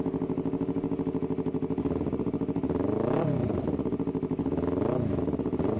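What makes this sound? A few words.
motorcycle exhaust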